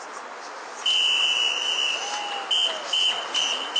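Drum major's whistle: one long blast about a second in, then a run of short blasts at about two or three a second, the signal counting the band in to start playing.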